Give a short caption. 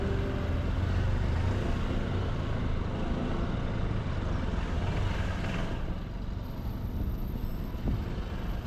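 Motorcycle being ridden slowly in traffic, heard from the rider's own position: its engine running under a steady low rumble of wind and road noise on the bike-mounted microphone.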